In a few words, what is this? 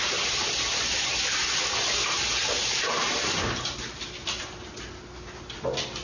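water tap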